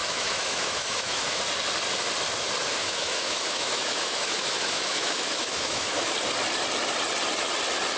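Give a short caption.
Water raining down from perforated overhead fountain cylinders and splashing into a shallow pool: a steady, loud rushing hiss.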